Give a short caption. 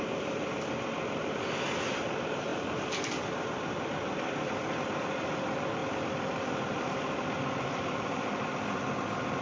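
Truck engine running steadily.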